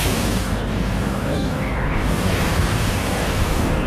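Outdoor ambience: steady wind noise on the microphone, heaviest in the low rumble, with a faint brief chirp about two seconds in.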